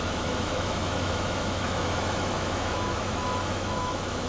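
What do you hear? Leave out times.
Cessna Grand Caravan's single Pratt & Whitney PT6A turboprop engine and propeller running steadily, heard inside the cockpit as a loud, even drone with a steady hum.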